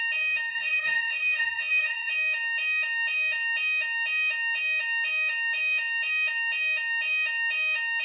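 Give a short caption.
Hochiki fire alarm sounders in alarm, including a YBO-BS sounder base.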